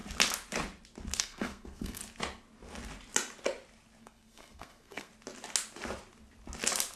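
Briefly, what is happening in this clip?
Thick, fluffy body-lotion slime being squeezed, folded and poked by hand, making short sticky squishes in irregular bursts.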